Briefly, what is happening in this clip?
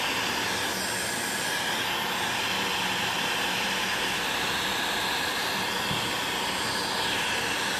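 Handheld Ozito electric heat gun running, a steady rush of fan and blown air that holds unchanged throughout. It is being played over an old vinyl sticker to soften the adhesive so the sticker peels off.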